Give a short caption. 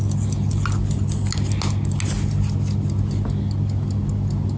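Antique key-less pocket watch in a silver hunter case ticking quickly and evenly, with a few louder clicks as the case is handled. A steady low hum runs underneath.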